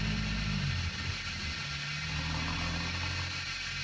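Pickup truck engine running as it drives past, its pitch dropping about a second in, over a steady high hiss.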